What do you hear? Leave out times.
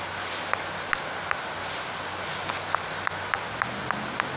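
Light hammer taps on a cast-iron Civil War artillery shell, knocking loose the last rust and crust left after electrolysis. A few scattered taps.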